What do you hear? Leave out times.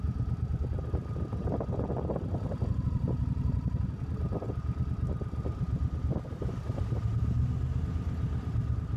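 Suzuki Boulevard C50's 805cc V-twin idling steadily, with an even, rapid pulse of firing strokes.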